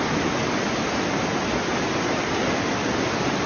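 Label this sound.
water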